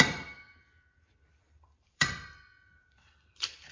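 An egg knocked twice against the rim of a stainless steel mixing bowl to crack it, each knock setting the bowl ringing for about a second. A lighter, shorter knock comes near the end.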